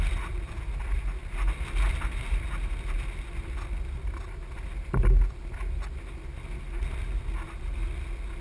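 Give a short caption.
Wind buffeting the microphone over water splashing against a kayak hull.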